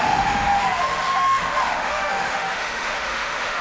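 Audience applauding steadily after a speech, with a long held call from someone in the crowd during the first two seconds.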